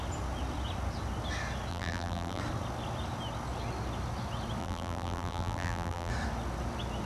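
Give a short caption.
Outdoor ambience of birds calling.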